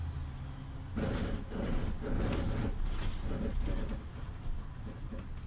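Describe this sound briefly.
City bus heard from inside at the front while driving: a steady low engine drone.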